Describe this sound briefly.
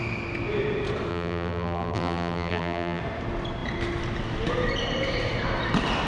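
Badminton racket hits on shuttlecocks from several courts, sharp scattered pops, mixed with short high squeaks of court shoes on the floor mats, echoing in a large hall.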